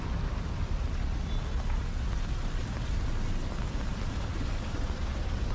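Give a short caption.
Heavy rain falling steadily on a city street, mixed with the low rumble of passing traffic.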